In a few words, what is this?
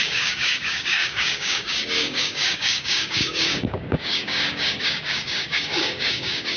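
scrub brush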